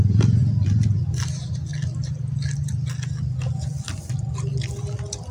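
Close-up eating sounds: chewing and pulling apart grilled chicken by hand, many short clicks and smacks, over a steady low hum.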